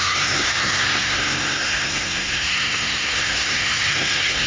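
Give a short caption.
LEGO robotic arm's EV3 motors and gear trains whirring as the arm moves.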